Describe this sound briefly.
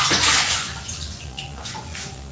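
Water splashing and running in irregular bursts, with a low steady hum underneath.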